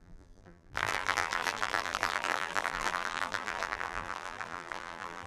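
Audience applauding, breaking out suddenly about half a second in and carrying on as dense, steady clapping.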